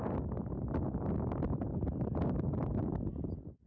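Strong wind buffeting the microphone over the running rumble of a moving train, with a constant rough crackle. The sound drops out abruptly for a moment near the end, then resumes.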